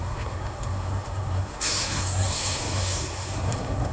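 A steady low hum throughout, with a rustling, scraping noise from about two seconds in that lasts just under two seconds.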